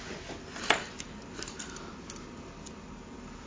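A sharp click about half a second in, with a few fainter ticks around it: the Redmi 7A's flex cable connector snapping into its socket on the motherboard under fingertip pressure.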